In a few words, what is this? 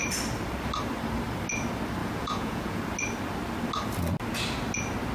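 metronome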